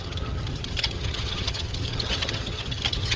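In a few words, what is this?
footsteps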